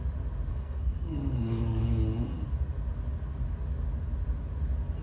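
A woman snoring in her sleep: a pitched snore about a second in, lasting over a second, and another starting near the end, about four seconds apart with her breathing, over a steady low rumble.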